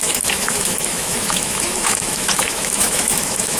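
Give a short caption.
Lambari and tilapia frying in oil in a pan over a wood fire: a steady sizzle with scattered pops and crackles.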